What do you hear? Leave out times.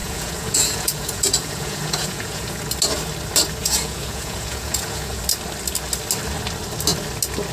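Metal tongs clacking and scraping against a metal wok as pork chops and potato chunks are turned, in irregular sharp clicks over a steady low sizzle of the food frying.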